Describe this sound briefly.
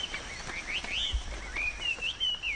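Nature ambience of rain, birds and insects.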